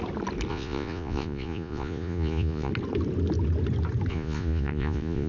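Underwater reef ambience: a low, steady wash of water with scattered sharp clicks and crackles.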